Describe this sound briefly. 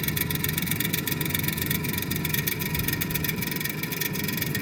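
Steel guy cables of an antenna mast vibrating and humming.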